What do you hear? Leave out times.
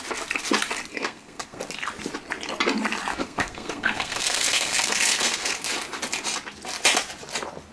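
Close-miked chewing of a mouthful of napa cabbage kimchi and rice.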